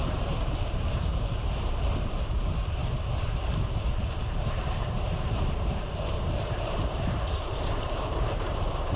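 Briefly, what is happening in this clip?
Loud, steady wind rush and buffeting on the microphone of a moving bicycle, with road noise underneath.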